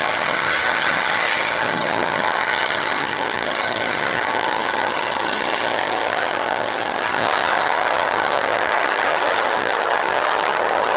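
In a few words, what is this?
turboprop engine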